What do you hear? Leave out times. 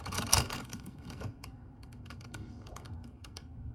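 Stickerless plastic megaminx being turned quickly by hand: its faces click and clack in rapid runs with brief pauses.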